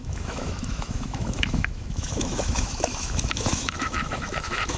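Wind buffeting the microphone and small waves slapping against a boat hull while a fish is being played on a rod. From about two seconds in to near the end, a fast, even ticking from the fishing reel, as line is cranked in or pulled off the drag.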